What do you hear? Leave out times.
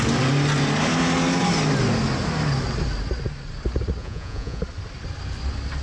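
Off-road 4x4's engine revving hard under load.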